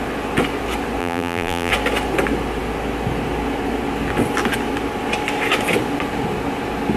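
Laminated paper posters being handled and shuffled, giving short crinkly crackles and taps now and then, over a steady room hum.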